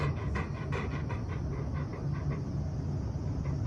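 Great Pyrenees panting fast with its mouth open, tired from rough play. The panting stops for about a second in the middle and starts again near the end.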